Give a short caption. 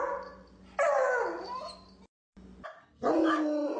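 A bloodhound giving three loud, drawn-out barks, the first two back to back and each sliding down in pitch, the third after a short pause.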